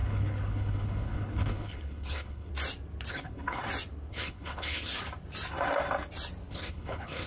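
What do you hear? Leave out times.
Rusty metal being abraded by hand.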